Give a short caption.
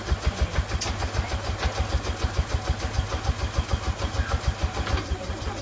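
Tuk tuk's small single-cylinder engine idling with a steady low beat.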